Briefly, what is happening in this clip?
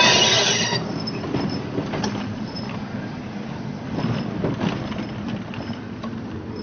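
Chicago Aurora & Elgin interurban car 20 passing on curved track.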